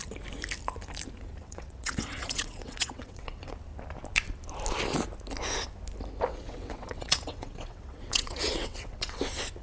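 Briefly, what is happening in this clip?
A person biting and chewing a mouthful of fried rice and chicken in gravy, eaten by hand: a steady run of wet mouth clicks and crunches.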